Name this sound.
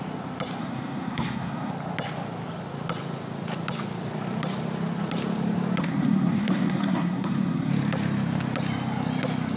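knocking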